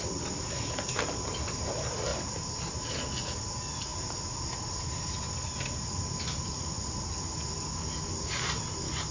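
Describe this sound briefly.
A steady, high-pitched chorus of trilling insects, with faint rustles and light taps of nylon cord being wrapped around a wooden pole.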